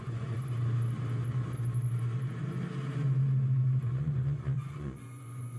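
A 2.2 kW Chinese spindle at 7,500 rpm on a DIY CNC router, driving a 6 mm four-flute carbide end mill through mild steel in conventional milling: a steady hum under a harsh cutting noise that swells and eases. About five seconds in, the cutting noise drops away, leaving the spindle's hum and a high whine.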